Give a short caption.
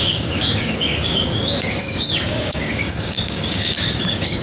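Many small birds chirping together in a busy, overlapping chorus of short high calls.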